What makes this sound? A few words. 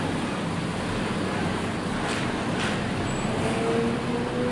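armoured vehicle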